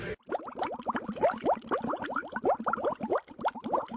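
Water bubbling: a quick, uneven string of short rising plops, several a second, starting abruptly just after the start.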